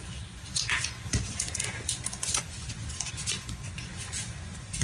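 Hands rubbing a strip of tape release paper over a die-cut paper frame to press it down onto double-sided adhesive: soft paper rustling with scattered light clicks, a couple of sharper ones in the first second and a half.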